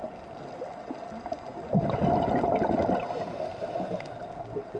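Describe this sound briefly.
Scuba diver breathing through a regulator underwater.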